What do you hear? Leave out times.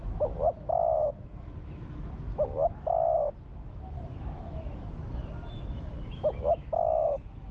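Female spotted dove cooing.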